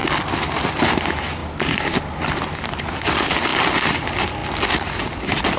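Hands plucking feathers from a dead bird lying on a crinkly foil sheet: irregular rustling and crinkling with soft tearing as the feathers pull out, busiest about three to four seconds in.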